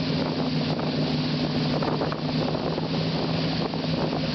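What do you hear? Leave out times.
Chevy pickup truck's engine held at steady high revs under full throttle while its 35-inch mud tires spin and churn through deep mud and water. The truck is bogged down and the wheels are cutting to drive it out.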